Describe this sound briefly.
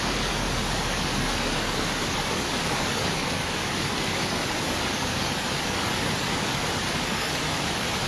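Waterfall and river water rushing over and between rock boulders: a steady, loud rushing noise.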